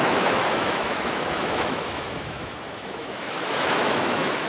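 Ocean waves washing onto a shore, in two swells of surf. The second swell comes about three and a half seconds in, and the sound fades out at the end.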